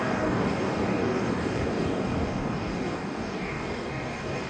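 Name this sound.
jet airliner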